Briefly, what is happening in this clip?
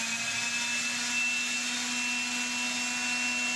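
Oxy-LPG cutting torch burning through steel plate: a continuous hissing rush.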